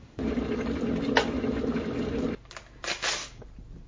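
Stainless-steel electric kettle switched on with a click, then heating with a steady rumbling hiss that stops abruptly about two and a half seconds in. A short, loud rush of noise follows about three seconds in.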